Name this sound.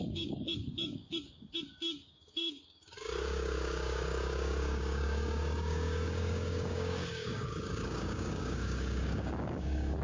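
vehicle horn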